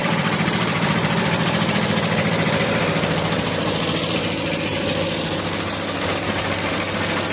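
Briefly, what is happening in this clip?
Diesel engine of a concrete mixer running steadily at a constant speed.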